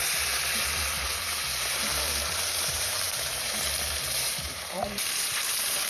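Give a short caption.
Fish deep-frying in a pot of hot oil, a steady sizzle.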